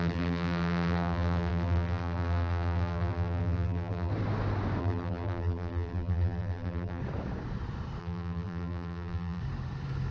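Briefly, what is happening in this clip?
Motorcycle engine running at highway speed under heavy wind rush.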